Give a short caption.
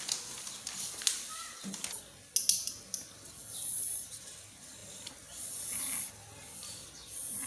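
Cats shuffling about in a cardboard box.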